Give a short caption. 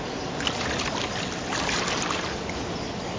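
Water rushing and splashing along a large ship's hull as its bulbous bow pushes a bow wave through the river, with several brief louder surges of splashing.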